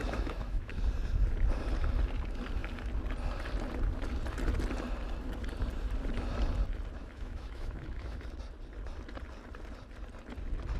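Mountain bike rolling along a trail, heard through the rider's action camera: tyres crunching over gravel with small clicks and rattles, over a steady low rumble of wind on the microphone. The crunching quietens about seven seconds in as the track turns to grass.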